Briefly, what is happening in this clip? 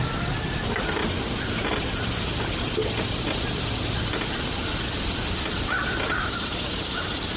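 Insects chirring steadily in the background.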